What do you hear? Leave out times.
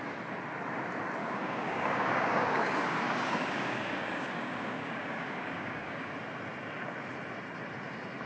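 Vehicles passing one after another.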